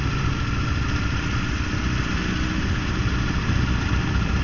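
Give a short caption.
Motorcycle engine running steadily, heard from on board a sport bike riding slowly in a group of motorcycles.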